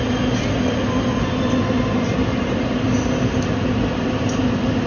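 Steady hum and rushing noise of a kitchen range hood fan over a steaming pot on the boil, with a few faint snips of kitchen scissors cutting shrimp.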